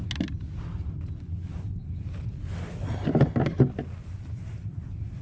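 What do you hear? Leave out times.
Handling noise as a bass is gripped by the lip and lifted from a rubber-mesh landing net in a kayak.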